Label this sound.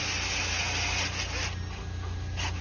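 power drill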